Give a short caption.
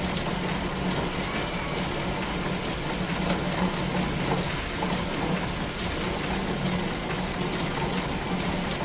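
A vehicle engine running steadily, a continuous low hum that holds level throughout.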